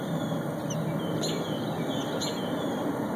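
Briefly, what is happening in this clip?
Adult American robin calling near its nest.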